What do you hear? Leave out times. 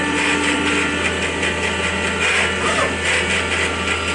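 CNC milling machine running a drilling program with a 3.5 mm drill.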